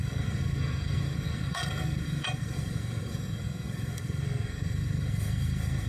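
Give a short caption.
A steady low rumble, like a motor running, throughout.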